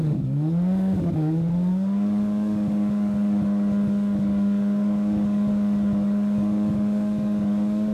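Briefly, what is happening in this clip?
Ferrari 458 Italia's 4.5-litre flat-plane-crank V8 revved while stationary through a catless downpipe and valved Fi Exhaust muffler with the valves closed.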